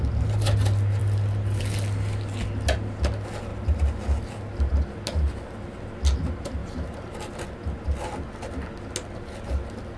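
Small plastic figure parts and packaging being handled: scattered light clicks and taps, with a sharper click about two and a half seconds in, over a low hum.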